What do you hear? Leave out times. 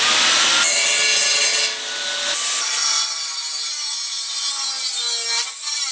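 Angle grinder with a cut-off wheel cutting through a sheet-steel cab corner patch panel held in a vise, its pitch sagging and rising as the wheel bites into the metal.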